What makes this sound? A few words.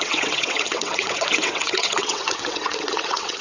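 water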